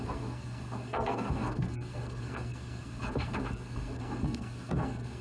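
Maytag Commercial Technology front-load washer turning its drum slowly to sense the weight of the load, with a steady low hum and several knocks and thumps as the load tumbles, the loudest about five seconds in.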